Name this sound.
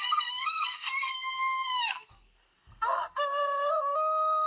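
rooster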